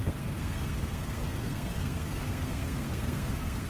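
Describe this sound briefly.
Helicopter running, heard from inside its cabin: a steady, loud engine and rotor drone with a constant low hum underneath, unchanging throughout.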